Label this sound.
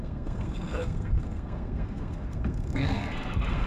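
fishing reel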